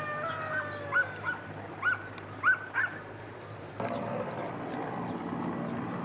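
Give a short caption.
Dogs barking repeatedly, with a few drawn-out howls, over a steady low drone.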